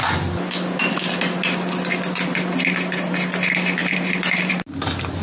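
Metal spoon clinking and scraping against a stainless steel bowl while chopped dry fruits are tossed in flour: a run of light, irregular clicks.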